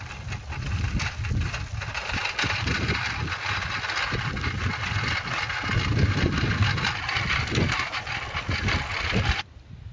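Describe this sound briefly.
A small-wheeled folding bicycle ridden over a rough dirt track: a steady rush of wind on the microphone with the frame rattling and jolting over bumps.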